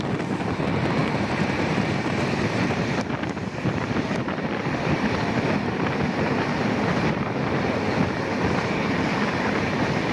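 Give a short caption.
The 12335 Bhagalpur–Lokmanya Tilak Terminus Express running on the rails.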